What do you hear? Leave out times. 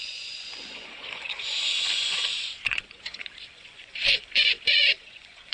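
Scuba diver breathing through a regulator underwater.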